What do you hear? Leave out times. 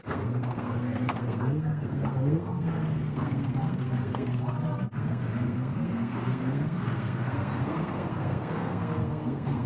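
Several banger-racing cars' engines running and revving together, their pitches rising and falling as the drivers accelerate and lift off.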